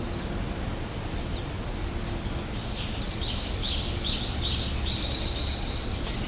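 A bird singing a run of short, high, repeated notes, about three a second, from about two and a half seconds in to near the end, over steady low outdoor background noise.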